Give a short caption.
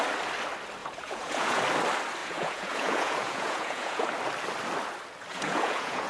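Sea waves breaking and washing back.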